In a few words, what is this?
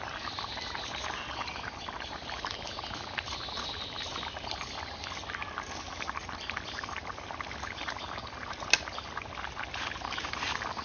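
simmering curry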